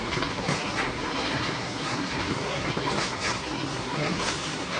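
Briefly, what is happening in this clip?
A steady rushing noise, with scattered light clicks and scrapes as a PVC toilet flange is turned and pressed down onto the drain pipe.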